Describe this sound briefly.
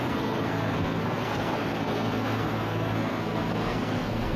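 Whitewater river rushing steadily, with wind noise on the microphone.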